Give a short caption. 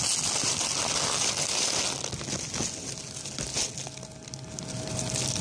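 Groceries being packed into a reusable shopping bag, heard from inside it: the bag and plastic-wrapped packages rustle and crinkle, with small knocks as items drop in.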